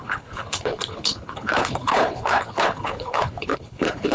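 Crisp crunching of slate pieces being bitten and chewed close to the microphone, in uneven cracks about two a second.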